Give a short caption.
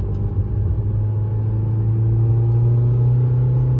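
Ford SVT Focus's 2.0-litre four-cylinder engine heard from inside the cabin while driving.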